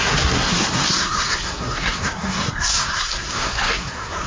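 Geese honking and ducks calling faintly, many short scattered calls overlapping, over a low rumble.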